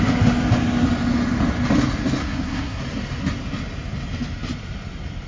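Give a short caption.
Railway passenger coaches rolling past close by, their wheels clicking rhythmically over the rail joints with a steady rumble.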